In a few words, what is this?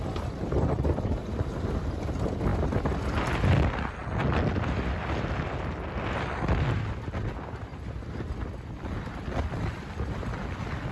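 wind noise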